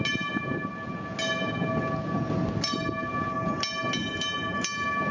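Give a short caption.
1913 streetcar and its diesel generator car running past.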